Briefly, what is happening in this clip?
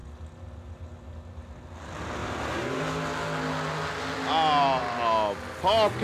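Two dragster engines idling at the starting line, a low steady rumble.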